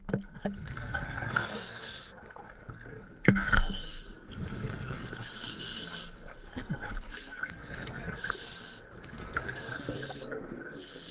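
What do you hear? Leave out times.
Scuba diver breathing through a regulator underwater.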